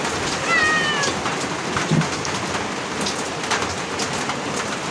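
A cat meowing once: a short, high mew about half a second in, over a steady background hiss.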